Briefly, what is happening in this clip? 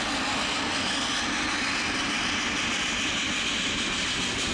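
Western Maryland Scenic Railroad steam locomotive No. 734, a 2-8-0, passing close by under load, loud and steady.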